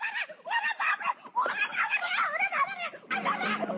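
High-pitched voices laughing and squealing in quick, wavering bursts.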